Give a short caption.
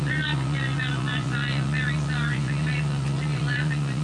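Jungle Cruise tour boat's engine running with a steady low hum as the boat cruises along the river. Rapid high chirping calls, in repeated bursts, sound over it for most of the stretch.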